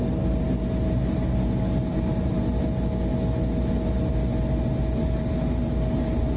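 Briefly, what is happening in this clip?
Cabin noise of an Embraer E175 taxiing: its twin GE CF34-8E turbofan engines run as a steady, loud rumble with a constant whine over it.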